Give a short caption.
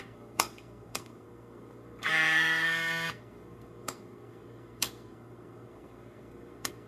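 Miniature air compressor of a scale-model air-ride suspension kit running in three spells.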